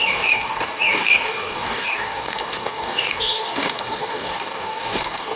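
A songbird singing: a few short whistled notes, then a rising phrase about halfway through. Sharp clicks and cracks of footsteps on the forest floor sound throughout.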